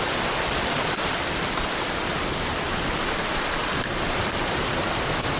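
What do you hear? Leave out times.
Steady rushing noise of sea surf washing on rocks, mixed with wind.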